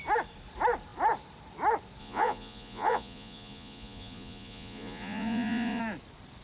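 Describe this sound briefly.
Meadow insect ambience.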